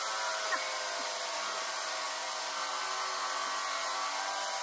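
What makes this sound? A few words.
power tool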